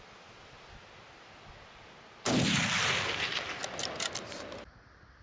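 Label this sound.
rifle shot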